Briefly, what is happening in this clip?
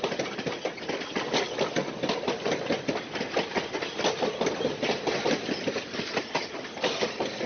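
Passenger cars of a train rolling past close by, their steel wheels clattering on the rails in a dense, uneven run of clicks over a steady rumble.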